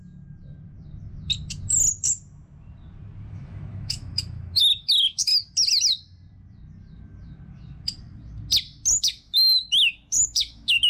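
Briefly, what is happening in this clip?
Orange-headed thrush singing.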